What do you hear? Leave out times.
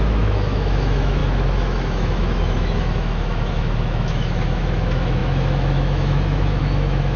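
Hoa Mai truck's diesel engine running steadily at low revs as the truck, heavily loaded with acacia logs, crawls down a steep muddy bend.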